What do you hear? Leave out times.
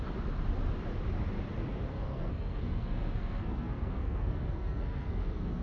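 Steady outdoor city ambience: a continuous low rumble with a hiss over it, typical of traffic and wind on a busy street.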